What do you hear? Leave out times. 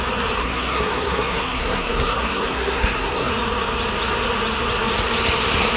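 Honeybees buzzing steadily at a hive entrance as many bees fly in and out.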